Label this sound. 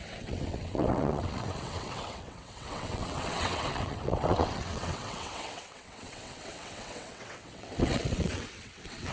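skis on snow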